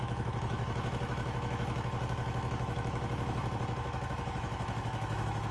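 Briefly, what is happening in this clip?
Benchtop milling machine running with a steady hum as it mills down the cast aluminium transmission adapter ring.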